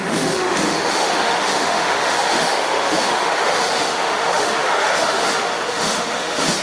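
An electric locomotive hauling a freight train of wagons loaded with semi-trailers passes close by. The wheels on the rails make a loud, steady running noise with repeated clicks. The sound gets sharply louder right at the start as the locomotive arrives.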